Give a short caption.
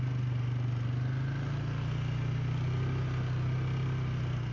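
Polaris ATV engine running under throttle while riding.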